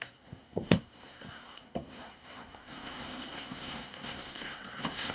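Cardboard parcel being opened by hand: cut packing tape and cardboard flaps are pulled and torn back, with a few sharp knocks and crackles, then a longer stretch of tearing and rustling in the second half.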